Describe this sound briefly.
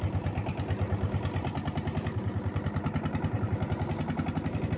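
Tianli 30 hp single-cylinder diesel inboard engine of a wooden pompong boat running under way.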